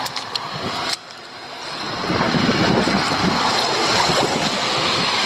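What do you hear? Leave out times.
Backed-up rainwater rushing and gurgling down a leaf-clogged roadside drain, a steady wash of water noise that breaks off abruptly several times.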